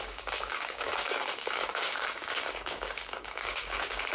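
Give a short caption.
Plastic candy packet being handled and pulled at to get it open, the wrapper crinkling in many small irregular crackles.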